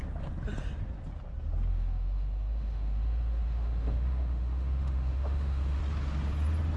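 Jeep Wrangler's engine and drivetrain heard from inside the cab on a dirt trail: a steady low drone that eases off about half a second in, then picks back up and holds from about one and a half seconds in.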